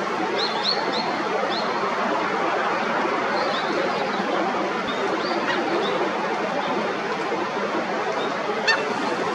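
Steady rush of flowing river water, with short high rising bird calls scattered through it, several in a quick run about half a second in, and one brief sharper call near the end.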